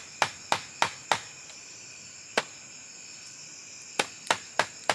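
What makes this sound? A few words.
knife chopping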